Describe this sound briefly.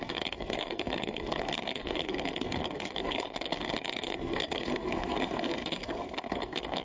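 Mountain bike riding fast down a rough dirt track: wind rushing over the bike-mounted camera, tyres running on the ground and the bike rattling.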